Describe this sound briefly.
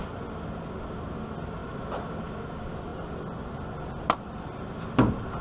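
A steady low background hum with a few single clicks.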